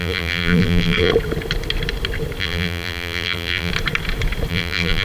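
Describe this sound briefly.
Underwater ambience heard through a submerged camera: a steady fine crackling and clicking with low rumbling surges of moving water.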